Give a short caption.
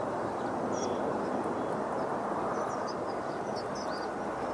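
Steady outdoor background noise with scattered short, high bird chirps over it.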